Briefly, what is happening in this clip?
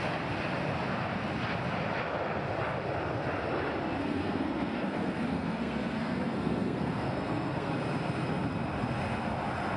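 Boeing 737-300's two CFM56-3 turbofan engines at takeoff thrust, a steady jet roar through the takeoff roll, lift-off and climb-out.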